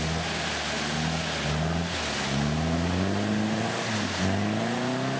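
Off-road 4x4's engine revving up and falling back about five times as the vehicle churns through a deep mud rut, over a steady rush of spraying mud and water.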